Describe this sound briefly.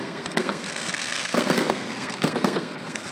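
Fireworks display: a dense, unbroken barrage of loud bangs from bursting shells, many overlapping one another.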